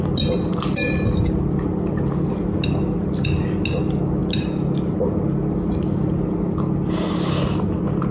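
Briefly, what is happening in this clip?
Mukbang eating sounds: chewing instant noodles, with a metal fork scraping and clinking against a ceramic plate.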